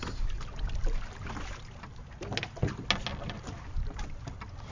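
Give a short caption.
A small boat rocking on the water.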